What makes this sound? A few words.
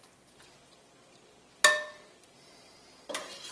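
ladle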